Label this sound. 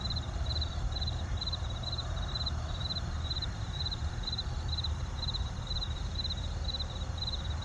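cricket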